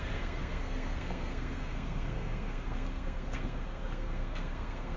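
City street ambience: a steady rumble of passing traffic with wind buffeting the microphone. Two short clicks come about a second apart midway through.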